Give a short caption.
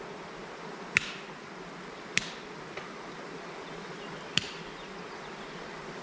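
A small twig fire crackling, with rustling and knocks as it is tended.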